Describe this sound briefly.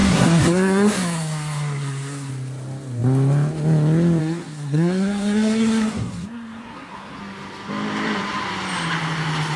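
Renault Clio Sport 2.0 rally car's four-cylinder engine revving hard, its pitch climbing and dropping repeatedly through gear changes and lifts for corners.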